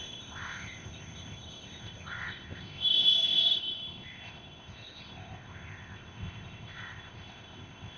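Crows cawing, a harsh call now and then. About two and a half seconds in comes a louder, high-pitched whistle-like tone lasting about a second, from an unknown source.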